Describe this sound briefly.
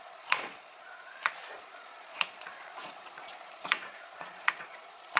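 Food sizzling in a pan on a gas stove, with a metal utensil stirring grits and egg in a small stainless steel saucepan.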